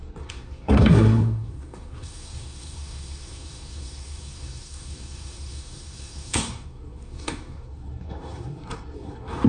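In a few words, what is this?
aerosol spray can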